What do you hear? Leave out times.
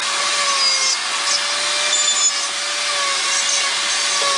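Electric die grinder with a half-inch carbide flame burr on a quarter-inch shaft, running steadily and grinding wood with a high hiss. The motor's tone sags briefly again and again as the burr is pressed into the wood.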